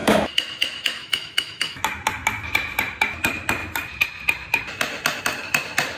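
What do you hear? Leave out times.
Hand tools cutting wood.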